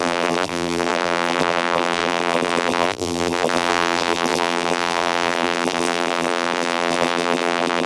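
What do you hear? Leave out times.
Small river cascading over rock ledges, a steady rush of water.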